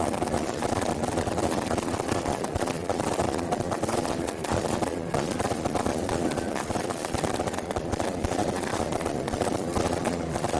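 A fireworks barrage: many aerial shells bursting overhead in rapid, unbroken bangs and crackling, with no let-up.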